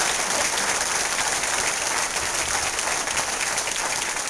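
Audience applauding: many people clapping at once in a dense, steady, loud patter.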